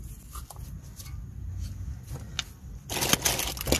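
A few faint clicks of hands handling parts, then about three seconds in a sudden loud crinkling and rustling begins and keeps going.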